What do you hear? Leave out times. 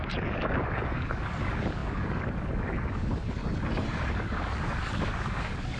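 Wind buffeting the microphone over water splashing and slapping against a kayak's hull as it moves through choppy water.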